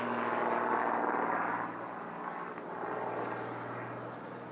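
Engine and propeller of a single-engine aerobatic propeller plane, a steady drone as it climbs away. It grows fainter after about two seconds.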